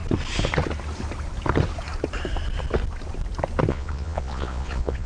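Small choppy waves slapping and knocking irregularly against the hull of a PVC inflatable boat, over a steady low rumble of wind on the microphone.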